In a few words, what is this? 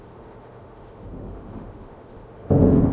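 thunderstorm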